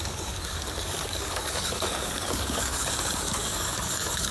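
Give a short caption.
Roundhouse Engineering 'D'-class Garratt, a 16mm-scale live-steam locomotive, running with its factory-fitted exhaust enhancer: mostly a steady hiss with little chuff to it, broken by scattered sharp clicks. The weak exhaust beat shows that the factory enhancer does little for the sound.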